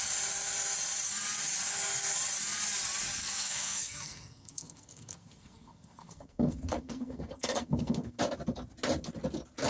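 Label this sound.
miter saw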